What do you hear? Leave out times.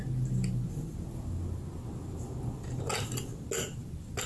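Scattered light clicks and knocks of a plastic spool of braided fishing line being handled and fitted onto the metal shaft of a clamp-on line spooler.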